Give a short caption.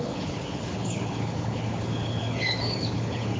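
Wild birds singing outdoors in early spring.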